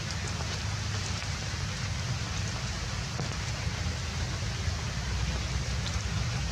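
Steady rain falling on the forest leaves, with a low rumble underneath and a few sharp clicks, the clearest about three seconds in.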